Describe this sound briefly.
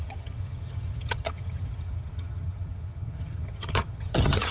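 A handful of sharp, separate clicks and knocks over a steady low rumble.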